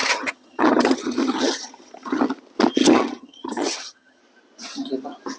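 A person's short, loud vocal sounds during a chiropractic lumbar twist adjustment, coming in about half a dozen bursts with a brief silence about four seconds in.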